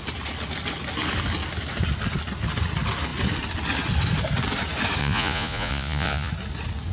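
Dry palm-leaf thatch rustling and crackling as a macaque climbs and pulls at it, loudest in the middle stretch, over a steady low rumble.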